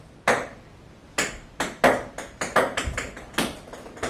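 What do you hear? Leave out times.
Ping-pong ball bouncing repeatedly on a wooden table and hard floor: a long string of sharp, ringing clicks, some coming in quickening runs as the ball settles.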